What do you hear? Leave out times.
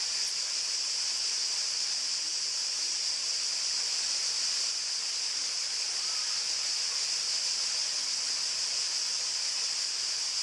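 Steady rush of falling water, a waterfall or stream, with an even high hiss that does not change throughout.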